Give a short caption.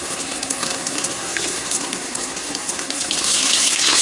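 Battered Twinkie deep-frying in hot grease in a steel pot, the oil bubbling and crackling steadily.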